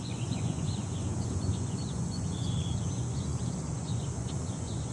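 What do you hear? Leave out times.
Outdoor park ambience by a city pond: a steady high drone of insects such as crickets, with scattered short bird chirps, over a low steady rumble of city traffic.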